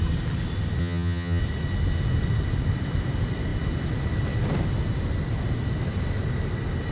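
Aircraft jet engine running steadily at high power: a loud, even rush of exhaust with a high steady whine over it.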